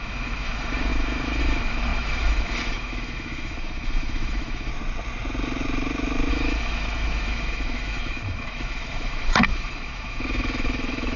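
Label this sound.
dirt bike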